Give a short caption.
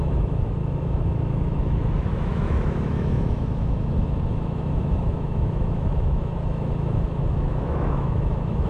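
97cc motorbike engine running steadily while riding, with a continuous low rumble.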